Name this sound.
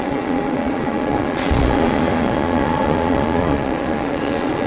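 CNC lathe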